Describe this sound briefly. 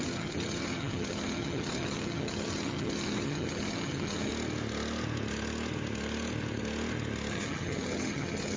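Small engine of rail-weld finishing equipment running steadily under load, with a fast, even pulse, powering the weld trimming and grinding work on a fresh rail weld.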